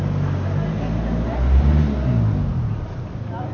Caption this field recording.
Occasional tourists passing by. A car driver is trying several times to get into the small parking space. The owners of the small shops across the street are talking to each other. Recorded in Mid/Side Technique . With NTG3 as mid and AKG CK94 as figure 8 microphones. The Mics where placed in a Rode Blimp and handheld.